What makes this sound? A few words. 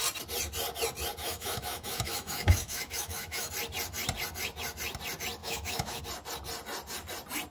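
hand file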